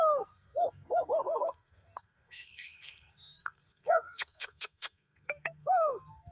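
Short falling animal calls, one after another, with a quick run of four about one and a half seconds in. Four sharp clicks in a row near the middle are the loudest sounds.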